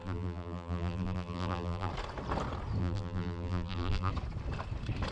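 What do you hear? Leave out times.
Mountain bike descending a rocky trail at speed: wind rumbling on the microphone, with tyres rolling over stones and frequent sharp clicks and knocks from the bike rattling.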